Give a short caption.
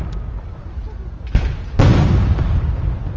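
Aerial firework shells bursting: two pairs of bangs, each a sharp crack followed a moment later by a heavier boom that trails off in a long rumble.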